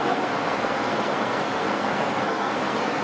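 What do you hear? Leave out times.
Biological safety cabinet's blower running: a steady, even rush of air.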